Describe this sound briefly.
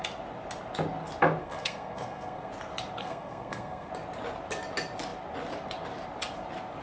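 Table-side eating sounds: scattered light clicks and taps of plastic chopsticks against bowls and a serving tray, with crunchy vegetables being chewed.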